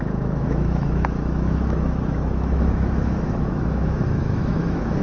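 Motorcycle engine running steadily while riding over a rough gravel road, with a low rumble and an occasional click of loose stones.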